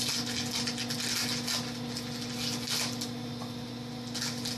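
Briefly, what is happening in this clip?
A trading card pack's wrapper being torn open and the cards handled.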